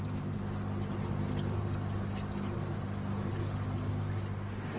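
A motor running with a steady low hum that stops near the end.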